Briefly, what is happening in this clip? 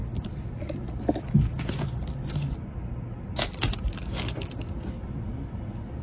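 Pokémon trading cards being handled and slid from one to the next between the fingers: scattered short papery clicks and scrapes.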